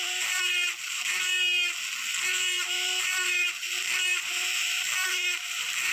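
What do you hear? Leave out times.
Rotary tool with a small ball burr running at high speed and carving dimples into sonokeling (Indian rosewood) root: a steady high whine that dips each time the burr bites.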